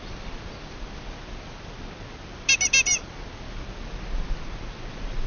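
A panda-figure toy horn on a mountain bike's handlebar sounding four quick, high squeaks about two and a half seconds in.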